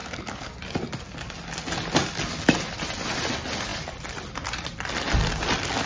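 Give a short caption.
Plastic parcel wrapping and clear tape crinkling and rustling as it is cut open with a box cutter and scissors, with scattered sharp clicks.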